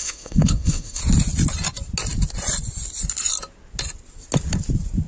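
Small wild greens being cut with a knife and gathered by hand from stony soil: irregular scrapes, clicks and rustles.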